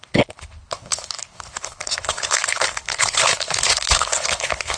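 Foil wrapper of a Panini Prizm trading-card bonus pack crinkling and tearing as it is handled and opened by hand: a dense run of crackles that builds about a second in and eases off near the end.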